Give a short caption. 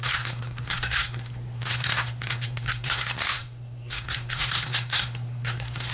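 Giiker Super Cube, a plastic smart 3x3 puzzle cube, turned fast in a timed speedsolve: quick bursts of clicking and clacking layer turns.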